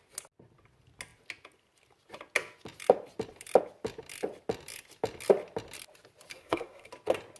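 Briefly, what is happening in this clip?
Small clicks, taps and rattles of metal and plastic parts as gloved hands work the carburetor and its fittings, coming in irregular clusters with short pauses.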